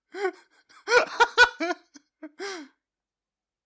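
A man laughing in a run of short, pitched, breathy bursts, with a couple of sharp clicks in the middle; the laughter stops about three seconds in.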